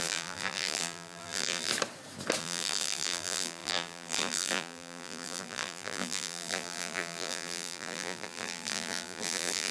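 A sheet of paper rustling and crackling as it is handled and folded into a paper plane. The sharp crackles come thick and fast for the first half, then thin out to occasional rustles.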